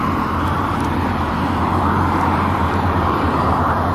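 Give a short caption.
Busy road traffic: a steady wash of engine and tyre noise that swells and fades as vehicles pass.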